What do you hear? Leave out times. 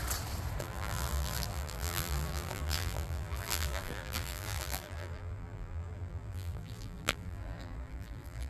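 Footsteps crunching and rustling through dry weeds and brush, over a low steady rumble.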